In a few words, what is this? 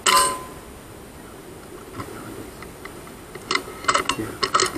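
air rifle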